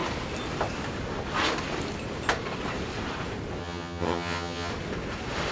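Fabric and leather rustling as the liner's sleeves are pulled through the arms of a leather race suit: soft, scattered swishes and brushes of cloth.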